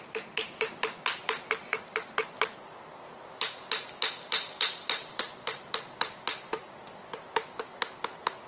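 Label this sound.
hammer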